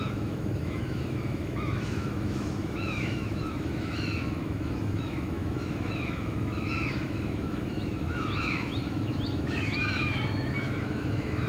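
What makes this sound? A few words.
crow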